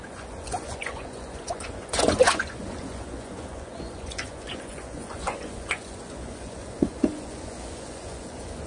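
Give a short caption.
Water dripping and splashing off a wet landing net while a caught crucian carp is handled and unhooked, with a string of short wet rustles and splashes.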